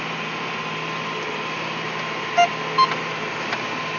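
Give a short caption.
John Deere 8335 tractor heard from inside the cab while working a field: a steady engine drone, broken by a few short sharp clicks and knocks.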